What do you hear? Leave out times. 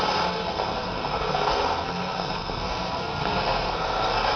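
Steady shortwave static and hiss from an inexpensive Coby shortwave radio's small speaker. The wanted station is swamped by interference: the radio cannot pull the signal in.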